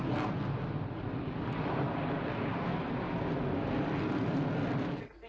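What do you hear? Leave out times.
Eurofighter Typhoon's twin Eurojet EJ200 turbofans in a display pass.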